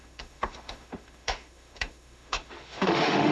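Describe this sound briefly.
Scattered light clicks and knocks of a polygraph instrument being handled on a desk.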